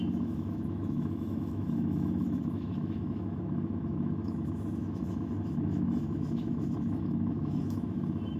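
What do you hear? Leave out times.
Hot-air rework gun blowing steadily, its fan motor running with a constant hum, drying a washed TV remote's circuit board on low heat.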